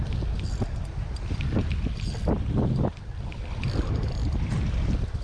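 Wind buffeting the microphone over surf washing and splashing against jetty rocks.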